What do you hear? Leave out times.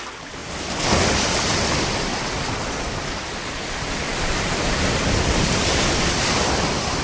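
Sea waves washing and breaking on a shore.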